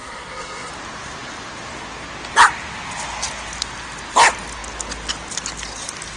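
Seven-week-old puppy giving two short, loud yaps a little under two seconds apart.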